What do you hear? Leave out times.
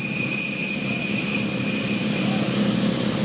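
Heavy quarry machinery running steadily: a constant engine drone under a loud high-pitched whine.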